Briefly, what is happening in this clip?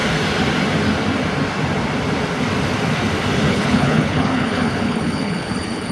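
Passenger coaches of an express train running past at speed: a steady, loud rush and rumble of wheels on rail, with faint thin high whines from the wheels.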